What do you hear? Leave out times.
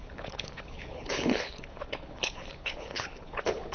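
Close-miked eating of braised beef tendon: steady biting and chewing with many small mouth clicks, and a few louder bites along the way.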